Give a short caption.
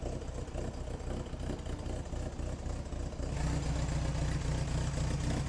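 Air-cooled VW 1600 dual-port flat-four engine of a 1971 Karman Ghia running steadily through its custom exhaust, with a few sudden shifts in tone.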